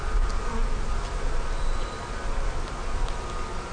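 Honeybees buzzing steadily over the open top bars of a hive, a dense, many-toned hum from the colony, with a single sharp click a little past three seconds in.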